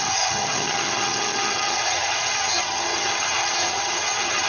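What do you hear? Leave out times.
Electric chainsaw-chain sharpener running with a steady motor whine. Its grinding wheel touches the chain's depth-gauge raker in several short, harsh grinding bursts.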